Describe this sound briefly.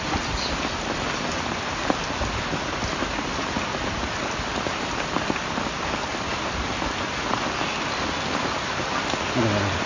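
Steady rain falling on shallow water and wet ground, an even hiss with no pattern.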